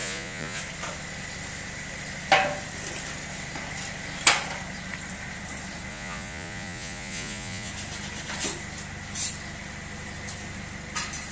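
Workshop background: a steady low hum and a thin high whine, with a few scattered sharp knocks and clinks. The loudest knock comes about four and a half seconds in, and others come around two and a half, eight and a half, nine and a half and ten and a half seconds in.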